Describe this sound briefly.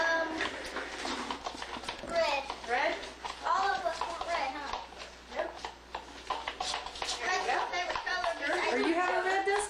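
Overlapping chatter of children's and adults' voices, too jumbled for words to be made out.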